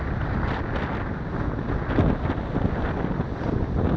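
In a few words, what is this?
wind noise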